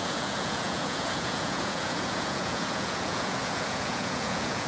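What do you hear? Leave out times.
Storm-swollen, muddy creek rushing and pouring over a flat rock crossing.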